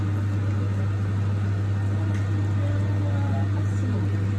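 Kitchen extractor hood fan running with a steady low hum.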